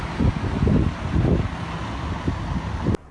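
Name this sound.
wind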